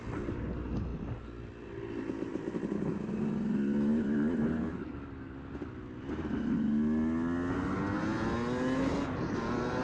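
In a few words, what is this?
dirt bike engine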